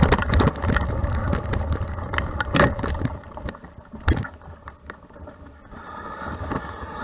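Mountain bike ridden over a rough dirt forest trail, heard from a camera on the bike or rider: a low rumble of wind and tyre noise with rattles and sharp knocks as the bike goes over roots and rocks. The loudest knocks come about two and a half and four seconds in. The sound then dies down to scattered clicks as the bike slows to a crawl.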